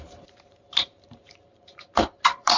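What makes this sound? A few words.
slime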